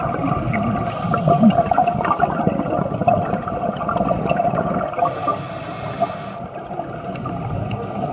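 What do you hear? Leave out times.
Scuba diving heard underwater: a diver's regulator breathing, with bubbles gurgling out on the exhales and a short hiss on three inhalations, over a steady drone.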